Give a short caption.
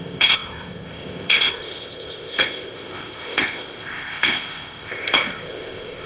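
Metal spoon clinking and scraping against a ceramic bowl: a series of sharp clinks.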